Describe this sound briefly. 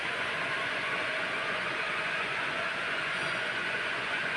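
Needle loom machines for belt webbing running steadily: an even, unbroken mechanical noise with a faint high tone in it.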